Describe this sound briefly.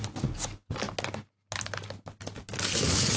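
Plastic wrapping crinkling and rustling as it is handled and pulled off a new laptop, in several stretches with short pauses between them.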